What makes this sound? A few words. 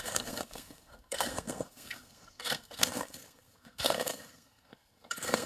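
knocking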